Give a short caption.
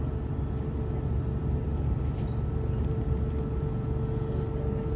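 Inside a running New York City bus: a steady low engine and road rumble with a constant whine over it.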